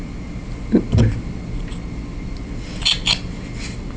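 Small handling sounds from a liquid highlighter tube and its doe-foot wand: two soft knocks about a second in, then two sharp clicks near the end, as the wand goes back into the tube for more product.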